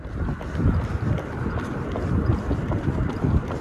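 Wind buffeting the microphone of a handheld camera carried on the move, with irregular soft footfalls on pavement underneath.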